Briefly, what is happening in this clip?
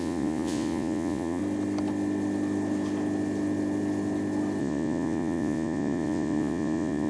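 Aquarium pump's steady electric hum, a low buzz of several tones with a faint high whine above it.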